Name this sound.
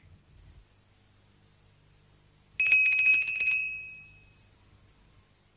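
bell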